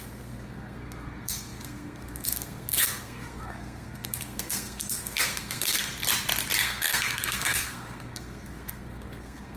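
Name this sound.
plastic wrapping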